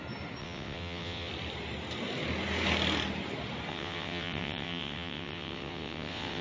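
Street traffic noise, with a motorcycle passing close by, loudest about two and a half seconds in.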